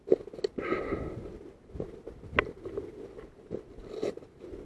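Footsteps crunching through grass and brush, with vegetation rustling against the body and a few sharp cracks, the loudest about half a second in and another about two and a half seconds in.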